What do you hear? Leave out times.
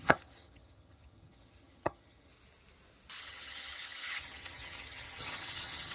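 A knife chopping through a charred, ember-roasted pineapple onto a wooden cutting board.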